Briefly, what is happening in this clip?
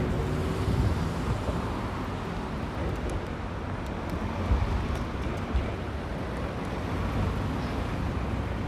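City street traffic: cars and other motor vehicles passing close by, a steady noise of engines and tyres that swells and fades as each goes by.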